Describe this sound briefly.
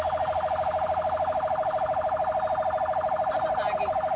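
Fire engine's siren sounding without a break at one steady pitch, heard from inside the truck's cab over the low rumble of its engine.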